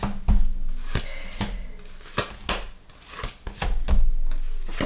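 Tarot cards being handled and laid out on a tabletop: a run of irregular light taps and clicks, about one or two a second, some with a dull low thump through the table.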